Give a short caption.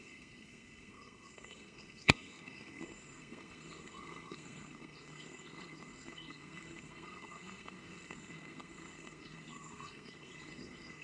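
Insects and birds calling around a tropical canal bank: a steady, fast-pulsing high insect trill under scattered short bird chirps, with a low hum that comes and goes.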